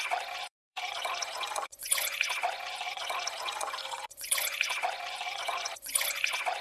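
Water pouring from a plastic mug into the cups of a metal muffin tin, in several stretches separated by abrupt breaks.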